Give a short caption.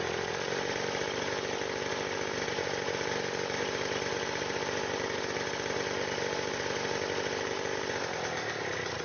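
Yamaha TZM 150's two-stroke single-cylinder engine running on the stand.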